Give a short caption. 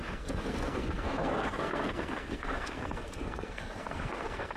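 Mountain bike riding down a rocky, rutted trail: tyres rolling over stones, with frequent small knocks and rattles from the bike, under steady wind rumble on the microphone.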